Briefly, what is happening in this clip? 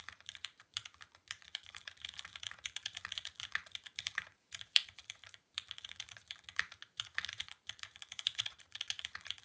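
Continuous fast typing on a Rama Works Thermal SEQ2 mechanical keyboard fitted with lubed Gateron Red Ink linear switches (205g0 lube, TX films), an aluminium plate and GMK keycaps, broken by a few brief pauses.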